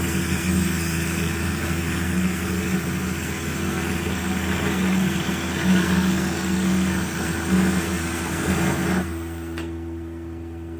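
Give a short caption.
Cordless drill spinning a wooden blank through a nut-edged dowel cutter, shaving it round.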